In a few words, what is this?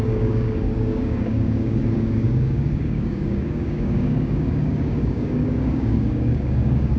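car traffic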